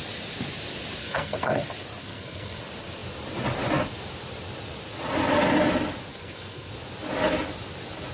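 Wooden planks knocking together twice, then a long wooden board scraping as it is slid across a wooden frame, three drawn-out rubs.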